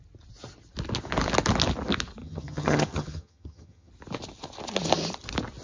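Bag and packaging crinkling and rustling as yarn is packed back into a bag, in irregular bursts with two short quiet gaps.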